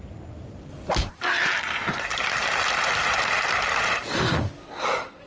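A single sharp, loud crack about a second in, then a crowd's dense clapping and cheering for about three seconds, which dies down into a few shorter swells.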